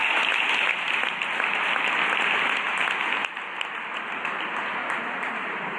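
Audience applauding, with sharp individual claps standing out close by, about two or three a second. The applause fades gradually from about three and a half seconds in.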